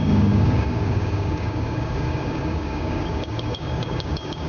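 Steady low background rumble. From about three and a half seconds in, a quick run of light metallic clinks with a bright ring, about five a second, as a steel rod taps against the meat grinder's steel ring collar.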